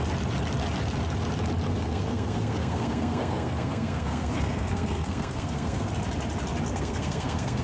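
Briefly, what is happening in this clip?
Drag-race car engine idling loudly for a long stretch.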